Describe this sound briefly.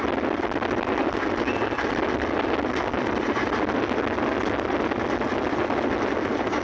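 Single-cylinder diesel engine of a công nông farm cart running steadily under way, a loud, even chugging heard from the seat right behind the open engine.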